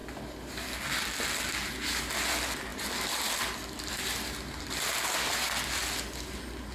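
Thin white wrapping tissue being pulled apart and crumpled by hands, crinkling in irregular bursts, the loudest about five seconds in.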